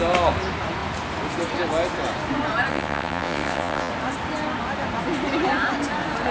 S-Café Friedenau, Berlin, Deutschland - S-Café Friedenau
the s-café in friedenau (a berlin district) is located near the rails of the s-bahn, so you hear the train passing every 10 minutes. people are chatting and drinking coffe on the litte square in front of the station.
Berlin, Germany